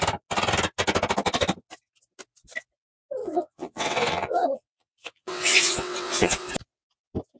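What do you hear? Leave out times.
Oscillating multi-tool cutting through wooden door trim and drywall with a steady high buzz.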